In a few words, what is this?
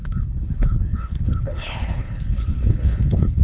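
goose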